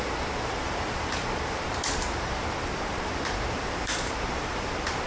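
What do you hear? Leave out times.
Laptop keyboard keys tapped singly, about a dozen scattered clicks with uneven pauses between them, over a steady low hum.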